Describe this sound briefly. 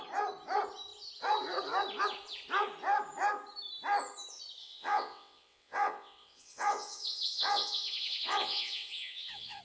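Poultry calls.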